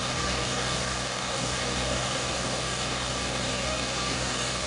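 Tractor diesel engine running steadily, driving a tubewell pump through a shaft coupled to its rear wheel.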